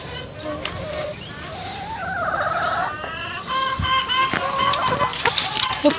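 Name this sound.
chicken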